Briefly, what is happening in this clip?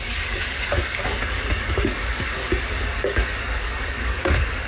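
Raw chicken pieces sizzling in hot olive oil in a skillet, a steady hiss. Short knocks and scrapes of the spatula and bowl against the pan come through it.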